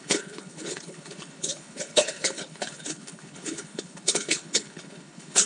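Metal camping pot and cooking pan being handled: irregular clinks and taps of metal on metal, a few with a brief ring.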